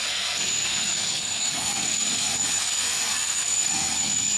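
Abrasive sandblaster running continuously: a loud, steady hiss of compressed air and grit from the blast nozzle, with a thin high whistle over it, as rust is stripped from steel columns.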